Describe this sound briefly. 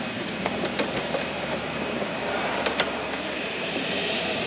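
Sharp metallic clicks and taps, scattered and irregular, as pliers work a clamp on a diesel heater's small exhaust tailpipe and muffler, over a steady outdoor background rumble.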